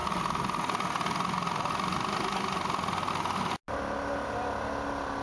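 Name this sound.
boat engine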